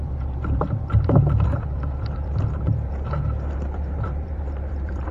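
Water splashing and dripping as a fishing net is hauled in by hand over the side of a wooden boat, with scattered small knocks and clicks, busiest about a second or two in.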